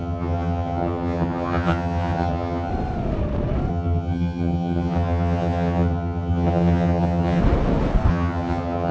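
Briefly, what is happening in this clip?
Racing quadcopter's four Racerstar BR2306S 2700KV brushless motors spinning Dal 5045 three-blade props, heard through the onboard RunCam Split: a buzzing whine whose pitch swoops up and down with the throttle over a constant wind rush.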